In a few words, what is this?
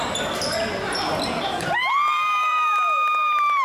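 basketball game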